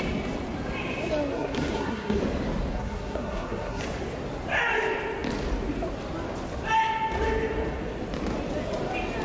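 Thuds of aikido throws and breakfalls onto tatami mats, over the echoing murmur and voices of a crowd in a large sports hall.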